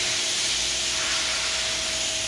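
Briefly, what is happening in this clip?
KIA KIT 30B CNC lathe running a program, its spindle turning at about 2000 rpm: a steady machine whine over a continuous hiss.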